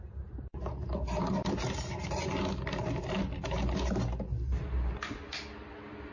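A plastic straw stirring an iced coffee in a lidded plastic cup: scraping and rubbing against the lid and the drink for about four seconds, then two sharp clicks near the end.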